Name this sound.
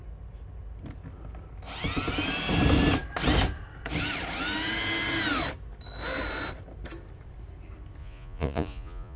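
drill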